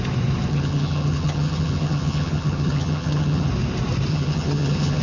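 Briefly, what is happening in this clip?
Steady low drone inside an Airbus A330 cabin while the airliner sits parked at the gate.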